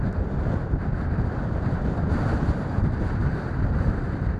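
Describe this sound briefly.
Wind buffeting the microphone outdoors: a steady rushing noise, heaviest in the low end.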